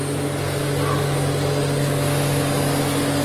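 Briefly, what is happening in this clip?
Automatic-tool-change CNC router spindle running and cutting plastic sheet, a steady mechanical hum.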